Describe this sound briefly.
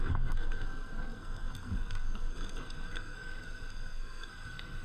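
Scuba diver's regulator heard underwater.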